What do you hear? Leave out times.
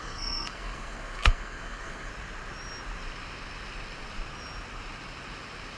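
Steady outdoor background hiss on an open hillside.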